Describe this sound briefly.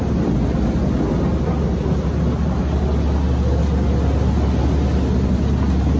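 A steady low mechanical drone, like a running engine.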